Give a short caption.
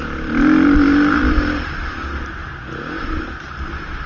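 Off-road motorcycle engine, recorded on board, revving up and falling back again and again as the throttle is opened and shut over a bumpy dirt track.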